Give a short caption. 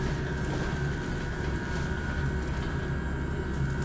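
Cabin sound of a MAN Lion's City Hybrid city bus: a steady low rumble with a thin, slightly wavering high whine over it.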